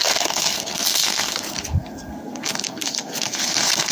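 Shiny foil wrappers of 2018 Panini football card packs crinkling and tearing as they are ripped open by hand, loud for about the first two seconds, then quieter rustling and a few light clicks as the cards come out.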